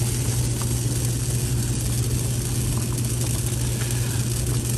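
Pot of bean soup simmering hard on the stove while a wooden spoon stirs it, a steady sizzling hiss over a low hum: the soup is beginning to stick to the bottom over too high a flame.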